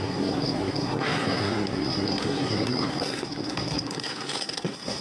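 Water-filled plastic fish bags being handled: a knock about a second in, crinkling and crackling of the plastic, and a short thump near the end. Under it runs a steady low hum and a high, on-off chirping.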